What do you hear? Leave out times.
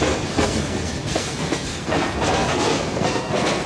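Freight train cars, tank cars and covered hoppers, rolling past close by.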